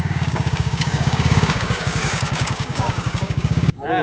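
A nearby engine idling with a steady, rapid low thumping, cutting off abruptly near the end, where a voice starts.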